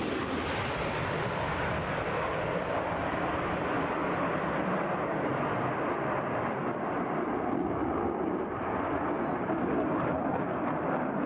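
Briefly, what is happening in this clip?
F/A-18 Hornet jet fighter's engines in flight: a steady, loud rushing jet noise.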